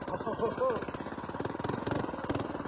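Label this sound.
mini bike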